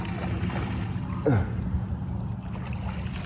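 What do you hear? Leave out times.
A puppy splashes and wades through shallow lake water, the splashes falling away as it moves out, over a steady low motor-like drone.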